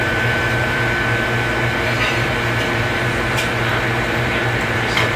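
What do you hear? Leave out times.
Busy commercial kitchen: metal utensils and pans clink and knock on a flat-top griddle and range at irregular moments over a steady mechanical hum.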